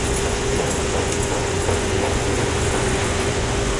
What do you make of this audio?
Fortunately I don't live nearby, but not far from home there is a factory that manufactures motorhomes, that's the atmosphere, made of machines, hammer noise blowers and all kinds of activity.
ambience, wind, factory, tunnel, machine, field-recording, hammer